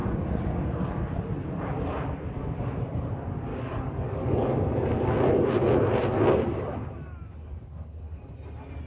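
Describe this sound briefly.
F-16 fighter jet's engine during a flypast.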